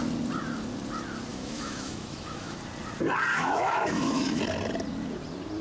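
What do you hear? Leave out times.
A cougar growling.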